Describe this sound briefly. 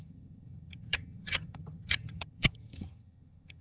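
CZ 457 Pro Varmint .22 LR bolt-action rifle firing SK Rifle Match ammunition.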